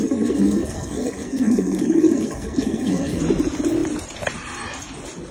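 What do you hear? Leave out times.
A flock of Peshawari fancy pigeons cooing, many low coos overlapping continuously.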